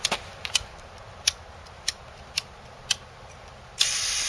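Aerosol can of gum-remover freeze spray. A few light clicks from handling, then about four seconds in a hissing burst of spray lasting under a second, ending in a dull low thump.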